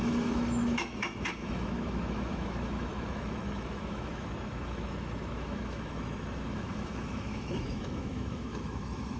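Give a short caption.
Heavy truck's diesel engine running steadily at low revs, a continuous low rumble.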